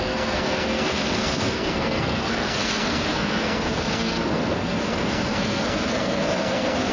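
Outboard motors of bass boats running at speed as they race past on the water, a steady engine hum mixed with hull and spray noise and wind buffeting the microphone.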